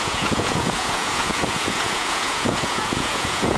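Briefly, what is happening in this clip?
Loud, steady wind buffeting a camcorder microphone, mixed with waves breaking at the shoreline.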